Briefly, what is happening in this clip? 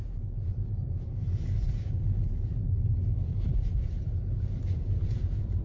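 Car driving on a country road, heard from inside the cabin.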